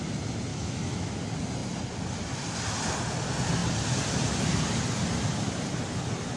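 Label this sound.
surf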